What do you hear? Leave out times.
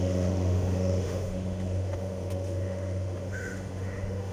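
A vehicle engine running steadily at one unchanging low pitch, a deep hum that starts suddenly and slowly fades.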